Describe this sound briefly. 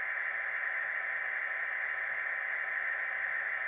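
ESU LokSound Select sound decoder playing a diesel locomotive's engine-running sound through the model's tiny 14 × 25 mm speaker: a steady, thin sound with no deep rumble.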